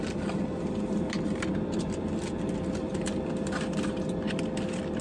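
Scattered light clicks and crinkles from a plastic bag of cookie dough being handled, over a steady low hum that holds one constant tone.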